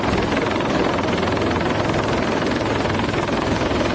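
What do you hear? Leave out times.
HAL Dhruv twin-engine helicopter hovering close overhead, a loud, steady rotor and turbine noise that holds without letup.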